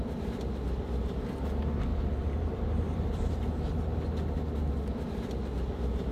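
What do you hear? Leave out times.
Pickup tow vehicle's engine and road noise heard from inside the cab as it creeps slowly onto a truck-stop scale.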